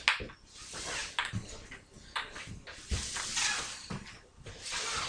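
Wooden kendama being played: the ball knocks sharply against the cup and handle a handful of times, about a second apart, with rustling between.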